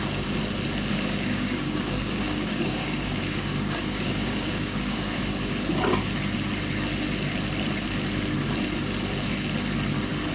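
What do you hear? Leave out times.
Aquarium filter pump running with a steady low hum and a wash of moving water.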